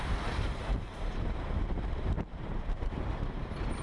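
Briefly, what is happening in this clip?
Wind buffeting the microphone of a camera mounted on a moving dump truck, over the drone of the truck's diesel engine at road speed.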